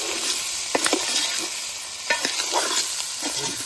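A ladle stirring goat meat and spices in oil in a large metal pot, with irregular scrapes and knocks against the pot over a steady sizzle of frying oil; the sound drops off abruptly at the end. The powdered spices are being worked into the frying meat.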